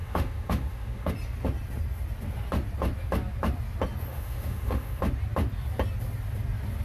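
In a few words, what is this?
cleaver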